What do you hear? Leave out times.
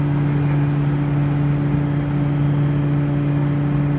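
Vacuum tanker truck's engine and pump running at a constant speed, a steady low drone that holds the same pitch throughout, while it sucks liquid manure out of an overturned trailer through a hose.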